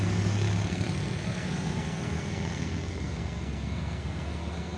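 Road traffic passing close: a minivan's engine hum is loudest in the first second as it drives by, then fades into a steady rumble of car engines and tyres as other cars come up the road.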